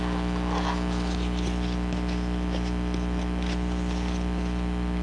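Steady low electrical hum, with a few faint soft taps and rustles of paper book pages and a journal cover being handled.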